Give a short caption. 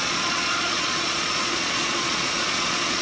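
Sawmill band saw machinery running steadily, an even mechanical hum and whine that does not change.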